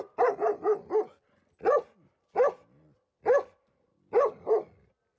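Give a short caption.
Large black-and-tan Gaddi dog barking: two barks.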